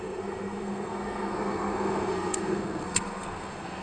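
A vehicle's hum, heard from inside a car cab, swells and then eases. About three seconds in there is a single sharp click from a small cigar cutter snipping a cigar.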